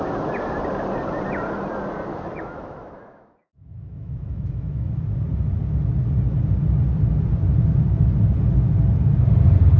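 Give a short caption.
Boeing 737 MAX jet engines at go-around power, a steady roar heard from beside the runway.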